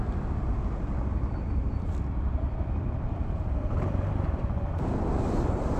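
Road traffic passing close by over the low, steady running of an idling Honda Beat single-cylinder scooter; a truck passing near the end makes it louder from about four and a half seconds in.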